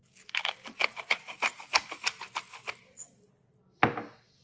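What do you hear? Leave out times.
Hand-twisted pepper mill grinding black pepper.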